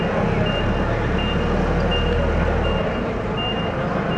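Forklift's reversing alarm beeping, a short high beep repeated about every 0.7 seconds, seven times, over a low engine hum that drops away about three seconds in.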